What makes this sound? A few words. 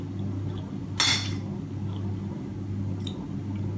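spoon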